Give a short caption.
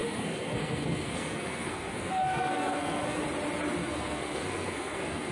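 Inside the coach of an electric local train running along the track, with the steady rumble and rattle of wheels and carriage.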